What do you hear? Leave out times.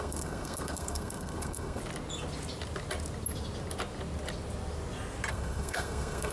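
Scattered small clicks and taps of screws being hand-unscrewed and the plastic tank fairing panel of a Husqvarna Svartpilen 401 being worked loose.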